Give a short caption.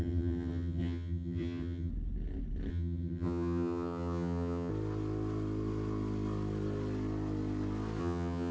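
Can-Am ATV V-twin engine revving up and down under load, its pitch rising and falling in repeated swells.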